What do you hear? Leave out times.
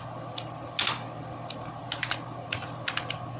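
Sparse, irregular keystrokes on a computer keyboard, mostly single taps with a few short runs of two to four, over a steady low hum.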